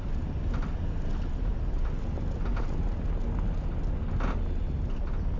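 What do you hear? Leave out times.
Toyota Veloz driving over a rough dirt track, heard from a roof-mounted camera: a steady low road rumble with frequent small knocks and rattles as the car rides over the bumps.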